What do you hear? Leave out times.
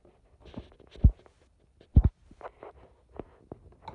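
Handling noise.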